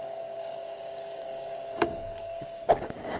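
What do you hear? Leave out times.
Underwater sound at a diver's camera.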